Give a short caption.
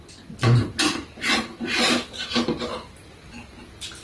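Metal spoons and chopsticks clinking and scraping against bowls while eating, in scattered short strokes.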